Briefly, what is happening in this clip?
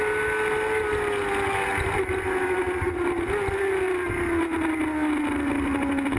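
Sport bike's high-revving engine at track speed, heard on board.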